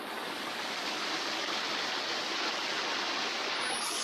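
Steady rushing of a small waterfall spilling over rocks into a creek.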